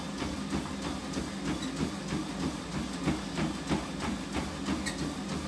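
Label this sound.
treadmill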